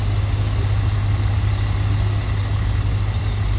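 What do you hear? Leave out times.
Diesel engine of a track recording railcar running with a steady low hum as the car moves slowly along the track.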